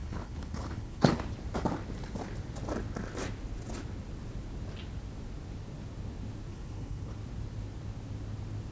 Berlin: Vermessungspunkt Friedelstraße / Maybachufer - Klangvermessung Kreuzkölln ::: 20.03.2013 ::: 03:11